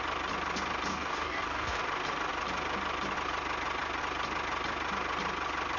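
Toy tractor running as it drives, a steady engine-like drone with a continuous whine and faint regular ticking about three times a second. It breaks off briefly near the end.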